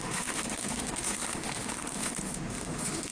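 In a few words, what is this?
plastic wrapper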